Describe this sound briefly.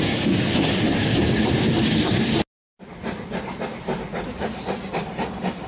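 Steam locomotive pulling away.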